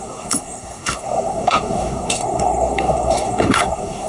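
A series of quiet, sharp clicks and taps as hands work slime in a glass dish and pick up a plastic case of sequins, roughly one every half second, with the loudest near the end.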